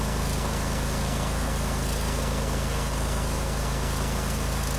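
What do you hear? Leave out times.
Steel Green spreader-sprayer's Briggs & Stratton Vanguard 21 hp V-twin engine running steadily.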